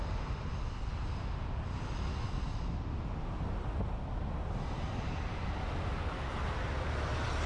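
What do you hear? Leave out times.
Steady wind buffeting the microphone while moving along a city street, with road traffic around.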